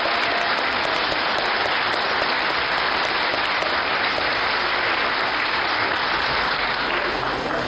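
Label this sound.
applause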